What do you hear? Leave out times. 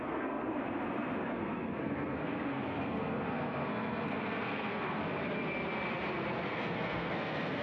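Airliner engines running loud and steady as the aircraft passes.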